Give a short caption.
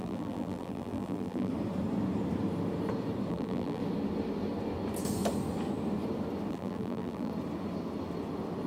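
Steady low rumble of the Al Boraq high-speed train running at speed, heard from inside its double-deck Alstom Euroduplex carriage.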